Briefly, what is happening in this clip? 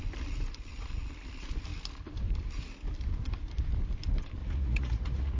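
2013 Tallboy LTc full-suspension mountain bike descending a rocky dirt trail at speed: wind rushes over the microphone while the tyres roll over dirt and rock, with many short clicks and knocks from the bike going over rocks.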